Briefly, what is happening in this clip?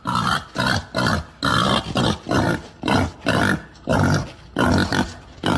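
Wild boar grunting.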